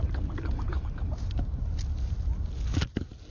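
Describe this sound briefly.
Wind buffeting the microphone as a steady low rumble.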